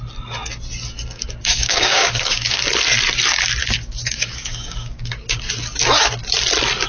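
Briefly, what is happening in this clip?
Foil trading-card pack wrappers being torn open and crinkled, in three loud bursts, with light clicks of cards being handled in between.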